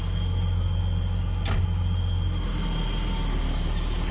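Excavator diesel engine running steadily with a low hum and a thin, steady high whine over it, and a single sharp knock just under two seconds in.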